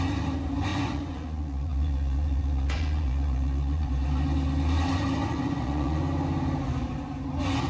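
Chevy 350 small-block V8 running in a squarebody K10, idling with a few short swells in engine note, and a sharp click about two and a half seconds in.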